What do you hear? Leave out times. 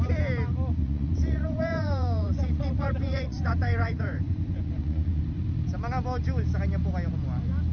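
Motorcycle engines idling steadily.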